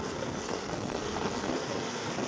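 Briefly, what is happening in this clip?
Drilling rig floor machinery running loudly.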